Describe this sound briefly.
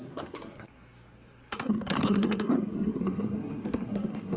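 Rubber Dragon Ball bouncy balls rolling and clattering down a pegboard marble-run chute with wooden side rails: a steady rumble full of small clicks, in three long runs that each start suddenly.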